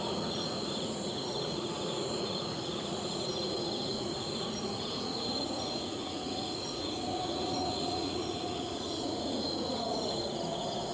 Outside the entrance of Wan Tsai South Campsite at midnight, Wan Tsai Nature Trail, Sai Kung, Hong Kong - Outside the entrance of Wan Tsai South Campsite at midnight
Located outside the entrance of the campsite on Wan Tsai Peninsula in the Sai Kung West Country Park (Wan Tsai Extension), next to the Long Harbour (Tai Tan Hoi). You can hear the birds and bugs at 04:30 a.m. and a plane flying above.
位於西頁西郊野公園灣仔擴建部分內的灣仔半島的灣仔南營地正門外，鄰近大灘海。你可以聽到深夜四時半的蟲嗚鳥響，和夜行的飛機越過的聲音。
#Night, #Cricket, #Bird, #Plane